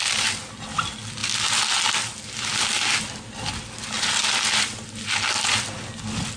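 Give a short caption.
Hands squeezing and kneading shredded raw cabbage and grated carrot in a ceramic bowl.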